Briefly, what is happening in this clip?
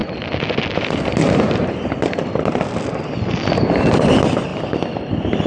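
Many New Year's Eve fireworks going off at once at various distances: a constant crackle of firecrackers with frequent louder rocket bangs.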